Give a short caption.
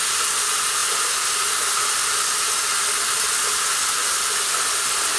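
Bathroom sink faucet running steadily into the basin and down the drain, an even hiss of water that does not change.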